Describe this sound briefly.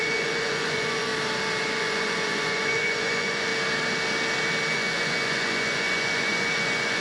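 A Hoover carpet and upholstery shampooer running steadily, its upholstery hand tool working over a cloth couch cushion. The motor's steady whine sits over an even rush of suction.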